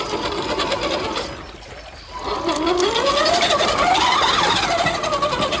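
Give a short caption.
An RC 6x6 crawler truck's electric motor and drivetrain whine in repeated short bursts. The pitch rises and falls as the truck speeds up and slows while it climbs. Between the bursts, water trickles faintly.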